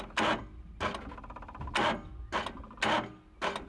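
Sharp clicks and clunks, about seven at irregular intervals, from handling a boat's outboard motor while getting it ready to start.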